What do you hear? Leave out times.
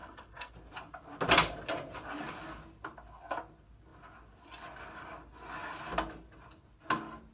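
Steel drawer of a US General rolling tool cart being slid out and pushed back in repeatedly on its metal slides, with rattling and scraping between sharp metal clacks.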